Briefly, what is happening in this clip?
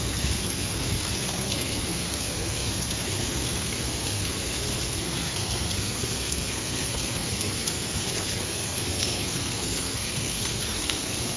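Steady rain falling, with scattered drops ticking.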